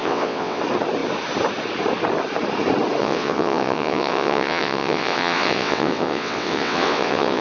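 Jet noise from a Boeing 737-800's CFM56 turbofan engines at approach power as the airliner comes in low on final with its gear down: a loud, steady rushing noise.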